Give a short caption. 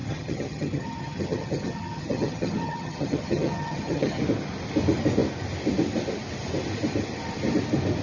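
Container freight train wagons rolling past close by, their wheels clattering over the rail joints in a continuous, uneven run of clicks and knocks.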